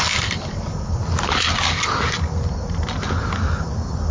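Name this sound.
BB gun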